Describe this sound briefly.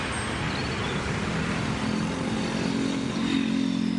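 Twin-engine jet airliner running at high power on the runway: a steady loud rush of jet noise with a low drone underneath.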